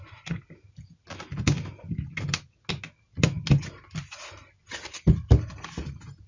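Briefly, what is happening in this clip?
Irregular clicks and knocks as a credit card is worked along the seam of an Alldocube M5 tablet's back cover to pry it apart, with the case being handled between them.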